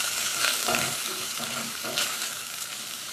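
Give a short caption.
Bacon and sliced linguiça sausage sizzling as they fry in a stainless steel pot, stirred with a silicone spatula that scrapes the pot a few times.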